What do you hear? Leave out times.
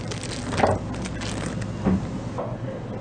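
Gloved hands handling processed cheese slices and kimchi.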